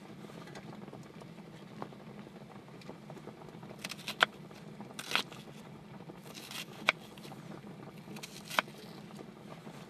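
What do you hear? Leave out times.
Puukko knife slicing an onion held in the hand.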